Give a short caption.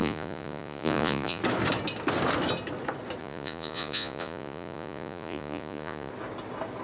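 Metal clanks and knocks from a truck's steel side panels and chain.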